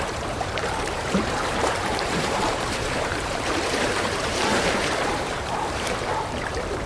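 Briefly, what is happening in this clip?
Background ambience of flowing water.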